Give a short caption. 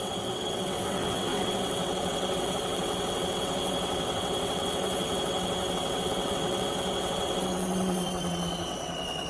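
Aldi front-load washing machine spinning its drum: a steady motor whine made of several tones that creep slowly up in pitch.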